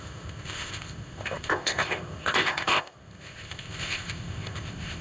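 Metal clinking and rattling, with a quick run of sharp clinks about one and a half to two and a half seconds in, as metal roofing pieces are handled.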